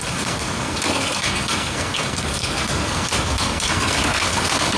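Heavy rain with hail: a steady rush of rain broken by irregular sharp clicks and knocks of hailstones striking, with one hard knock about a second in and the strikes coming thick and fast in the second half.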